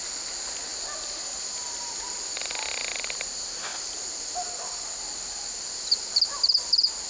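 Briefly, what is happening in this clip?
Steady high-pitched chorus of crickets or similar insects.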